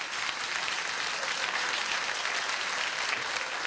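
Live theatre audience applauding: dense, steady clapping.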